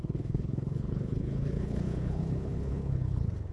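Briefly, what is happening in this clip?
Bajaj Dominar motorcycle's single-cylinder engine running at low speed.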